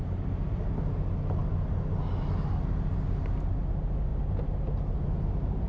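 A diesel truck engine idling steadily, a low even rumble, with a few faint clicks as jump-pack cable clamps are handled at the truck's battery box.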